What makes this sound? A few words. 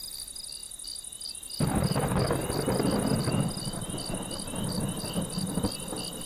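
insect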